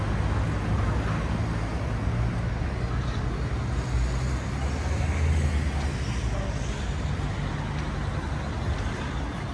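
Road traffic along a seafront street: a steady low rumble of cars, with no single event standing out.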